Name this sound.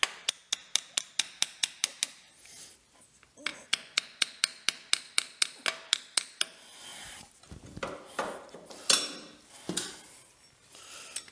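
hammer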